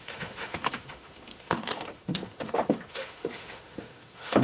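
A string of light knocks, clicks and rustles of things being handled around an office desk, with a heavier thump about four and a half seconds in.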